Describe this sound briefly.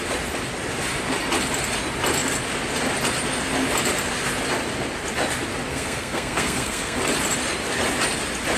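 Railway coaches rolling past close below: a steady rumble of the running train with repeated wheel clacks over the rail joints.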